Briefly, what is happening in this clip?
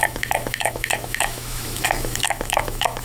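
Wet mouth sounds (lip smacks and tongue clicks) made through a cardboard tube held close to a microphone.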